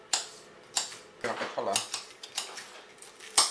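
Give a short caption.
Kitchen knife slicing bell peppers into strips on a hard cutting board: the blade knocks sharply on the board at uneven intervals.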